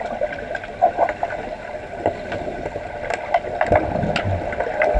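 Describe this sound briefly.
Underwater swimming-pool sound picked up by an underwater camera: a steady hum with clusters of sharp clicks and clacks, typical of underwater hockey sticks striking the lead puck and scraping the pool tiles.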